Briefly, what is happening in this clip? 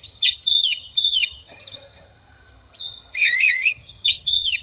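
Oriental magpie-robin (white-bellied kacer) singing.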